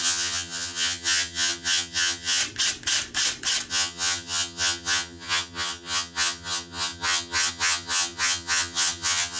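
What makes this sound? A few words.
sandpaper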